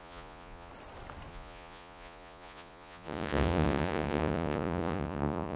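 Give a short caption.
Steady rain with scattered drops ticking.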